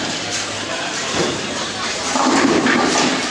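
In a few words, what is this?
bowling ball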